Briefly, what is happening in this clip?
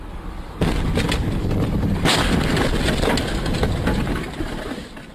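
Dashcam recording of a car in a collision: steady road and engine noise.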